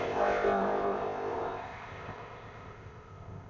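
Porsche 996 Carrera's water-cooled flat-six engine pulling away. Its pitch dips and rises about half a second in, then the note grows steadily fainter as the car drives off.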